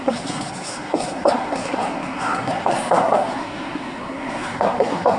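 Marker pen writing on a whiteboard: short squeaks and ticks of the felt tip on the board, coming in three small bursts of strokes.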